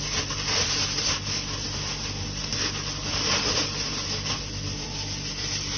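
Plastic bag crinkling and rustling as frozen sorrel is worked out of it, irregular crackles over a steady hiss.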